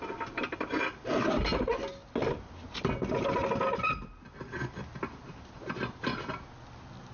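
SnowSport HD utility plow being shifted by hand on its front-hitch bracket from transport to plowing position: two loud bursts of metal clanking and scraping with a ringing rattle, about half a second in and around two and a half seconds in. Lighter knocks and footsteps on pavement follow.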